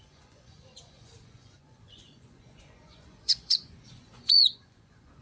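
Scaly-breasted munia calling: a faint chirp near the start, then two short, sharp chips about three and a half seconds in, followed a second later by one loud, arched call.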